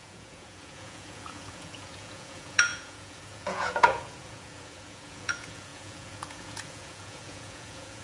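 A metal ladle clinking and knocking against a metal pot and a bowl while thick milk is ladled out: a ringing clink about three seconds in, a cluster of knocks near four seconds, then a few light taps.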